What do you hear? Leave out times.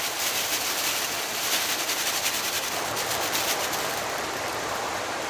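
Mountain stream rushing steadily.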